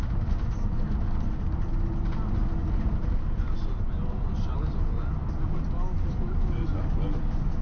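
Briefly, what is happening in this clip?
Volvo B9TL double-decker bus's 9-litre six-cylinder diesel engine and ZF Ecolife automatic gearbox, heard from inside the cabin while the bus drives along an open road: a steady deep engine drone with road and tyre noise.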